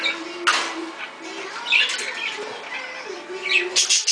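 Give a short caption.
Pet birds chirping and squawking while a salmon-pink cockatoo works at a metal cage-door clip with its beak.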